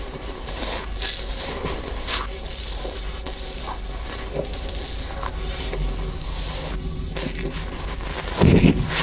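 Goose-feather ear-cleaning stick rubbing and scratching against paper taped over a microphone, a close, crackly scraping with small clicks. There is one louder thump about nine seconds in.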